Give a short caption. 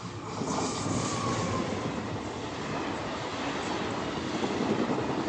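Passenger train passing close at speed.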